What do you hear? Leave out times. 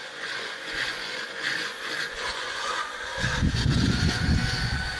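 Drill-driven power dental float running with a steady whine as it files a horse's teeth.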